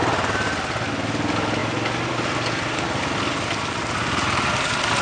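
Quad bike (ATV) engines running at low speed as the machines crawl past one after another on a dirt trail. The sound grows louder near the end as the next quad comes up.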